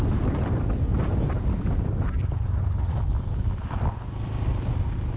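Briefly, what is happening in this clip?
Small motorcycle engine running under way, with wind buffeting the microphone.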